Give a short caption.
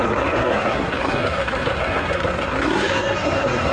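Heavy engines idling steadily: the mud truck's big-block Ford 460 V8 and the log skidder's engine.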